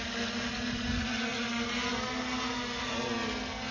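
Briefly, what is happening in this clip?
Multirotor drones hovering at close range.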